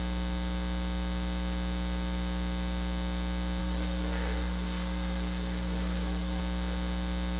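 Steady low electrical mains hum with a ladder of higher overtones, carried through the church sound system. A faint brief rustle about four seconds in.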